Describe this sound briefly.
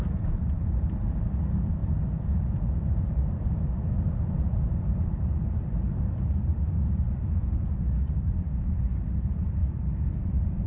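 Inside the cabin of an Airbus A350-900 at takeoff power: a steady low rumble of its Rolls-Royce Trent XWB engines and rushing air, through the last of the takeoff roll and into the climb-out.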